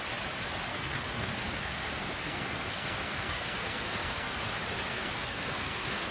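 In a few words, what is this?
rain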